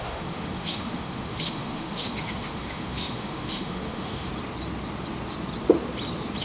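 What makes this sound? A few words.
bird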